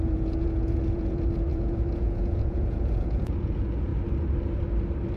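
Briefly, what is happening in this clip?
A car driving on a rough road: a steady engine drone over heavy low road rumble, with a couple of short knocks.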